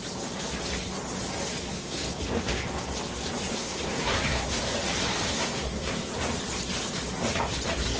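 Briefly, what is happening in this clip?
Water from a bath tap running steadily into a tub, starting at the outset, with a few small knocks.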